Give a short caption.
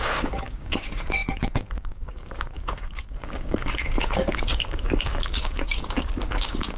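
Shell of a boiled fertilized egg (huozhuzi) being cracked and picked off by hand, close to the microphone: many small sharp cracks and crackles, with some chewing mixed in.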